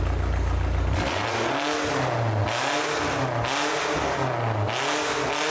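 BMW sedan's engine run loud and steady for about a second and a half, then revved in repeated rising-and-falling blips about once a second, with the exhaust crackling and popping between revs. Its exhaust is loud enough that a bystander takes it for straight-piped.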